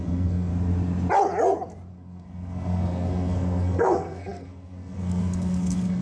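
Pit bull giving two short barks, about three seconds apart, over a steady low hum.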